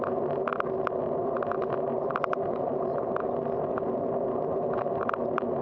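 Bicycle rolling over rough asphalt: a steady rumble of tyre and wind noise, with irregular clusters of light clicks and rattles every second or so.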